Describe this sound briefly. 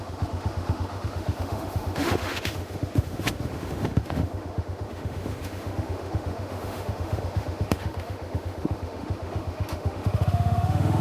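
Motorcycle engine idling with a rapid, even putter and a few sharp clicks.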